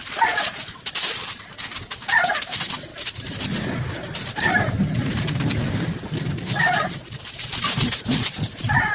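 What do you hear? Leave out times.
Thin kite paper rustling and crinkling in short, irregular bursts as it is folded and pressed flat by hand.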